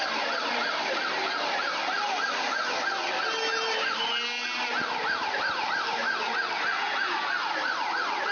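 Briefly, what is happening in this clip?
A siren sounding in a fast, even warble without a break, over the noise of a large street crowd.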